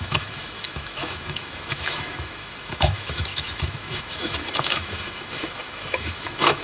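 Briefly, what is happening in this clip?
Handling noise from a Kodak No. 2 Cartridge Hawkeye box camera being closed: rubbing and scraping as the metal film holder slides into its leatherette-covered cardboard case, with small clicks and taps.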